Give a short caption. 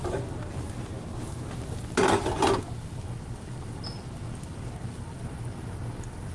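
Mushrooms and honey sizzling in a stainless skillet over a high gas flame.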